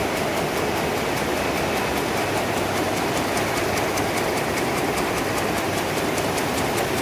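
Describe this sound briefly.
Rows of Vamatex Leonardo rapier dobby looms running together in a weaving shed, making a loud, steady, fast mechanical clatter.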